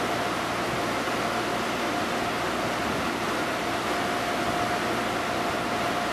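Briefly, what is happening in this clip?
Car wash tunnel's overhead air dryer blowers running.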